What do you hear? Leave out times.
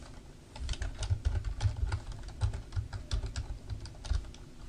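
Typing on a computer keyboard: irregular keystrokes in uneven runs, faint clicks over dull low thuds.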